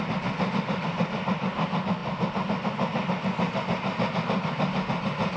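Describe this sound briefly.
BR 50 two-cylinder 2-10-0 steam locomotive working steadily with its train, a loud, even, unbroken running sound with no pauses.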